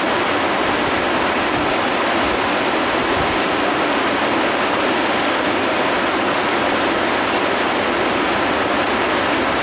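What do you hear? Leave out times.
Whitewater rapids rushing steadily: a river's standing wave and surrounding rapids pouring over rocks, an even unbroken roar of water.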